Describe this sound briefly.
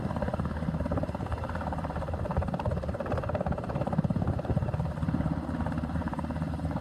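UH-60 Black Hawk helicopter hovering low, its main rotor and turbine engines running steadily.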